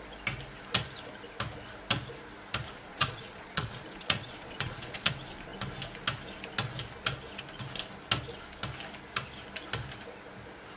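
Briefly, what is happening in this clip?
Wicked Edge 3000-grit diamond stones stroked along the edge of a clamped steel knife blade.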